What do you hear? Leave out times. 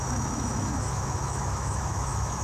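A steady high-pitched insect trill, finely pulsed.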